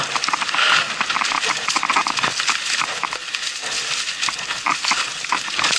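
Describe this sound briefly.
Canyon Strive enduro mountain bike clattering and rattling down a rough dirt singletrack: a constant run of irregular knocks from chain, frame and tyres going over roots and stones, over tyre and wind noise.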